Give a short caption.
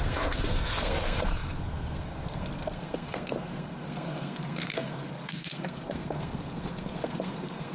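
Aluminium-foil peel-and-seal roofing tape being handled and unwrapped: irregular bursts of crinkling and rustling.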